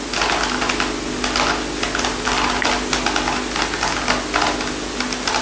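Plastic 3x3 Rubik's Cube clicking as it is turned and handled, a quick irregular run of small plastic clicks, with a faint steady hum underneath.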